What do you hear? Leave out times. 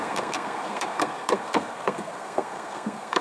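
A screwdriver turning the screws of a 2012 Ford Focus's plastic air-filter housing cover, giving many small irregular clicks.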